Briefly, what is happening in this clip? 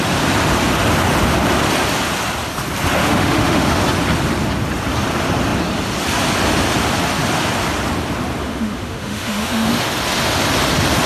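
Small waves breaking and washing up on a sandy beach.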